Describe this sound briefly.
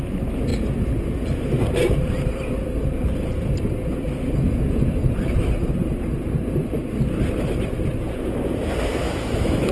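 Wind buffeting the microphone over a small fishing boat's motor running steadily, with water rushing along the hull.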